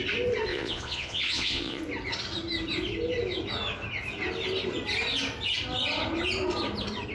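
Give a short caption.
A mixed flock of ducks and chickens feeding at a bowl of wet mash: bills pecking and dabbling in the feed in quick, constant clicks, with soft low calls and high chirps throughout.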